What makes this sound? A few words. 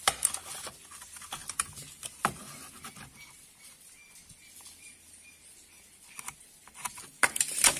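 tape measure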